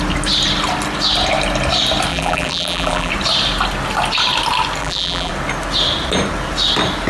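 Tea pouring faintly from a ceramic teapot into a ceramic mug, with soft high ticks repeating about twice a second. A few ceramic knocks near the end as the teapot is set down on the table.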